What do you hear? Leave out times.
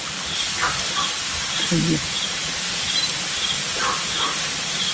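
Night insects calling.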